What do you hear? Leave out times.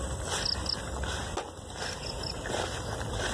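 Tropical field ambience.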